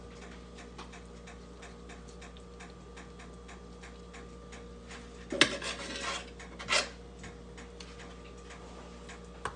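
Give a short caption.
A metal spoon scraping and clinking against a disposable aluminium foil pan as shredded chicken is spread over a lasagna layer, in scattered separate strokes, with a faint steady hum underneath.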